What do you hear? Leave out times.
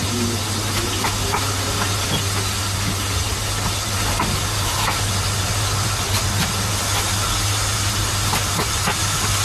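Chef's knife cutting bell peppers on a wooden cutting board: irregular sharp knocks of the blade on the board.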